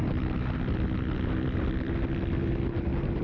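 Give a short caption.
Yamaha Mio 160cc scooter's single-cylinder engine running at riding speed, with wind noise on the microphone.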